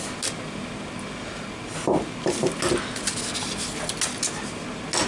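Clear acrylic stamp block knocking and clicking against the work surface as it is handled, pressed and lifted off the card: a faint click about half a second in, a sharper knock halfway through followed by a few lighter clicks, and another click near the end.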